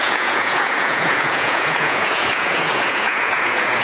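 A crowd applauding with steady, sustained clapping.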